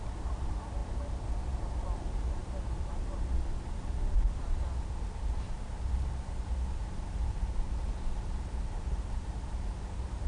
Khibiny Airport, Murmansk region, Russia - Plane Landing
Plane lands, quite winter morning. Recorded w/ zoomh1